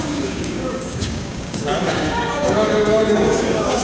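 Group of students talking and calling out over one another in a large gym hall during a team relay race, with a few light knocks from bodies on the floor mats. The voices grow louder about halfway through.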